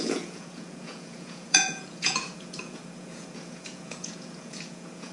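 Metal spoons and chopsticks clinking against bowls during a meal of noodle soup: a soft eating sound near the start, then one sharp ringing clink about one and a half seconds in, the loudest sound, followed half a second later by a lighter one and a few small taps.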